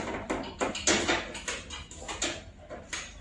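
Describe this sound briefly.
A quick, irregular run of knocks and rattles, as a long stick is poked and banged about among wooden roof beams and a rack of metal utensils.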